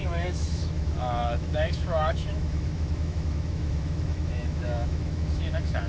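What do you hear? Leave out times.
Steady low drone of a New Holland TR88 combine running, heard from inside its cab.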